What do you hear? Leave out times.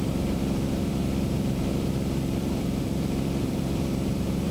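Beechcraft Bonanza's six-cylinder piston engine and propeller running steadily in flight, heard from inside the cabin as an even, unbroken drone.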